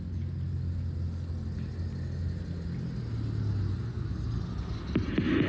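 A low, steady motor-like rumble with a hum, then a few sharp clicks and a short burst of rustling close to the microphone about five seconds in.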